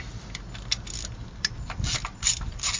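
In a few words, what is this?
ratchet wrench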